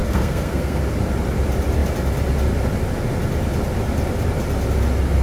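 Bus engine running and a steady low rumble heard from on board as the bus moves off slowly.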